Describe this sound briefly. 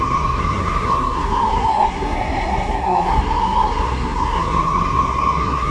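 Ambulance siren wailing.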